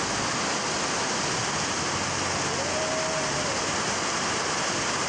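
Muddy floodwater rushing down a street as a fast torrent, a loud, steady roar of water.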